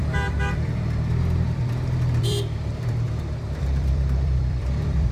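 Heavy city road traffic: a steady low engine rumble from buses, auto-rickshaws and cars, with vehicle horns. A short double honk sounds just under half a second in, and a sharper, higher horn beep about two seconds in.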